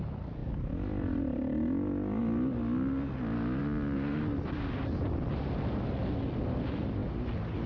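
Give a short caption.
Dirt bike engine revving hard, its pitch rising and falling repeatedly as the bike accelerates and shifts along a motocross track, heard up close from the bike itself.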